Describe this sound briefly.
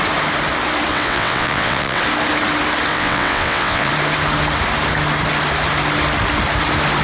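Shallow creek running over rocks: a steady rush of water.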